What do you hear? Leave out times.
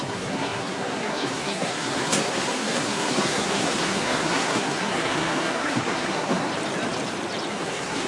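Small waves lapping at the water's edge, a steady wash of water.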